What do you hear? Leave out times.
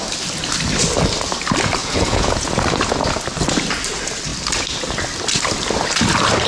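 Footsteps in waders sloshing through shallow water and wet rubble, with water dripping and splashing down from the tunnel roof. Uneven steps and splashes.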